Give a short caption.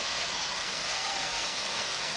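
Fireworks going off, shooting showers of sparks and coloured stars: a continuous loud hiss.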